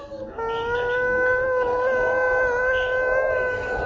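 A single long, high wail held at a steady, slightly wavering pitch for about three seconds.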